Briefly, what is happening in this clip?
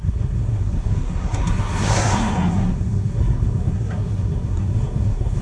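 VW Golf Mk1 four-cylinder race car engine heard from inside the cabin, running loud and steady at near-constant revs.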